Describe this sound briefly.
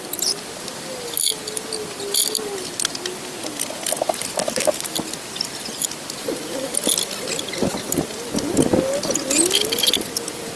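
Soft rustling and scattered light taps of gloved hands working loose garden soil while planting rose cuttings, over a faint, slowly wavering tone.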